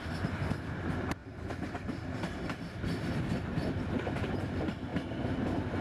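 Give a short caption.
Passenger train in motion: steady rolling noise and wheel clatter on the rails.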